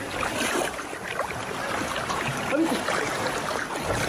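Sea water lapping and sloshing close by, with small splashes from a dog swimming. One short voice-like sound just under three seconds in.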